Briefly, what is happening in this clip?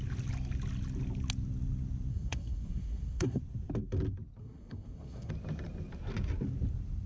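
Splashing and gear knocks as a largemouth bass is fought on rod and reel beside a kayak and brought to the landing net.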